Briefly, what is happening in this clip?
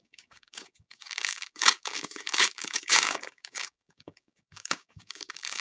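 Foil wrappers of 2016 Donruss football card packs being torn open and crinkled by hand, in repeated bursts of crackling.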